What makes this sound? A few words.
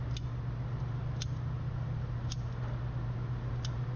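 safety wire pliers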